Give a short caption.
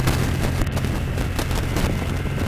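Yamaha Vixion's single-cylinder four-stroke engine running under way.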